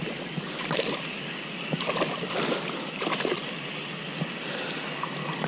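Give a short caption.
Spinning fishing reel being handled and cranked to retrieve a lure.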